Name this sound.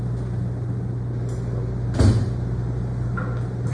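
saw-filing machine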